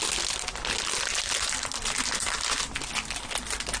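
Plastic snack packet crinkling and crackling as it is handled in the hands, in quick irregular bursts that are densest in the middle.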